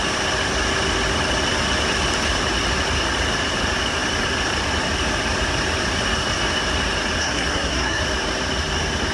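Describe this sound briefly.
Large metal drum fan running steadily.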